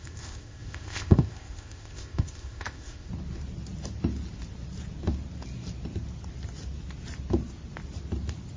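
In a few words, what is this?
slime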